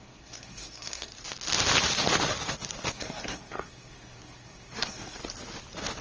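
Rabbit nosing and gnawing at a food-stuffed red rubber Kong toy, pushing it over the floor: irregular scratchy rustling and scraping with scattered sharp clicks. The loudest stretch is a dense rustle about two seconds in.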